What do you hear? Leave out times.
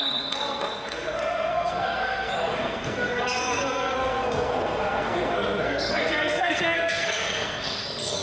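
Basketball game sounds in a gym: a ball bouncing on the court amid players' voices, echoing in the large hall.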